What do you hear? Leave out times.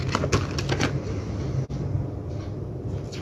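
Paper pages of a ring-bound planner being turned and handled by hand: soft rustling with a few sharp page flicks.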